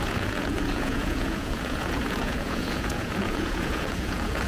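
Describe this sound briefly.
Light rain falling on a city street, a steady hiss of rain.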